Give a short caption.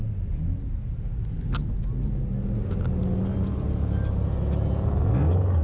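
Dodge Charger's Hemi V8 heard from inside the cabin, running steadily as the car rolls slowly along.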